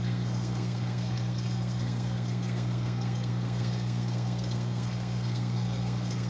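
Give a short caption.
Steady low hum of a running pump, with a faint trickle of water over it.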